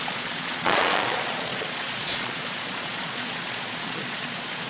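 Water fountains splashing with a steady hiss, with a louder surge of spray about a second in that slowly dies back.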